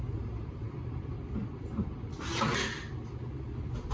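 Laminate flooring planks being knocked and set into place: one loud knock about two and a half seconds in and a lighter one near the end, over a low steady rumble.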